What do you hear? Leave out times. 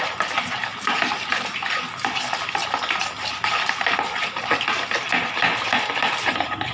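A spoon stirs and scrapes a thick yogurt-and-spice mix in a plastic bowl, making a continuous run of small wet clicks and scrapes.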